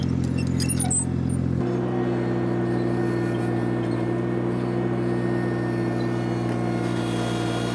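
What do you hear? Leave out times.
Ventrac 4500 compact tractor running steadily while its power rake attachment spins through loose tilled soil.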